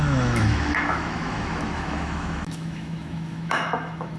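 Tea being poured from a clay teapot at a tea tray, with two sharp clinks of glass or ceramic teaware: one about a second in and one near the end.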